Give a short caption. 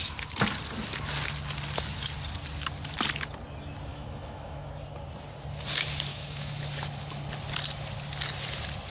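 Hand picking through grass and matted plastic litter: rustling and crinkling, with irregular sharp clicks and ticks of small plastic pieces such as bottle caps.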